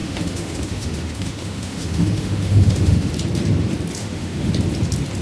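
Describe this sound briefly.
Steady rain falling on wet pavement.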